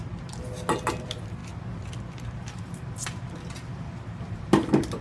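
Metal clinks and knocks from a stainless steel bowl being handled, in a cluster about half a second in and again near the end, over a steady low hum.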